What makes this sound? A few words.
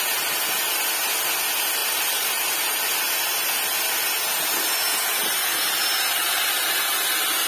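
electric drill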